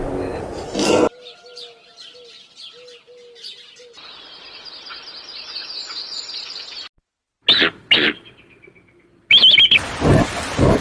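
A loud pitched sound cuts off about a second in. Small birds then chirp faintly for several seconds. Two short shrill calls come near the middle, and a loud high call near the end is followed by a run of deep, evenly spaced grunts.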